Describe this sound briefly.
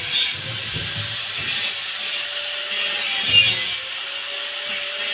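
Workshop noise.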